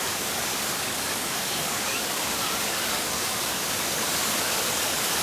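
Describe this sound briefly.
White-water river rapids rushing over rocks, a steady loud rush of water.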